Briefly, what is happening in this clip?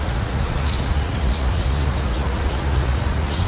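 Small birds chirping: short, high calls scattered all through, over a steady low rumble.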